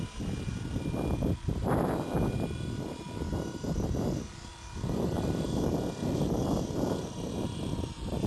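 Gusty wind buffeting the microphone, swelling and dipping, over the faint steady whine of a 500-size flybarless RC helicopter's motor and rotor.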